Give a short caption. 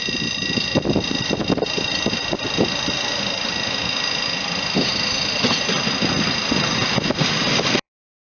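Steam locomotive 140 C 314, a 2-8-0, approaching.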